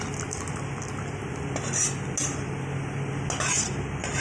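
Metal spatula scraping paneer curry out of a cooking pan into a stainless steel bowl as the curry slides in. A few sharp clinks of metal on metal come through, the loudest about halfway in.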